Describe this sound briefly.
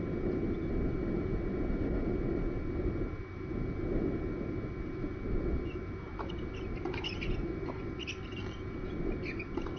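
Outdoor tennis-court ambience: a low murmur of distant voices.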